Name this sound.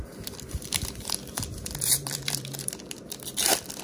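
card pack wrapper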